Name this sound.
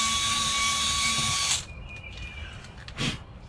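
drill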